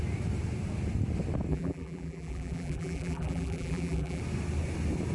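Steady low rumble of a boat engine, with wind buffeting the microphone and dipping briefly about two seconds in.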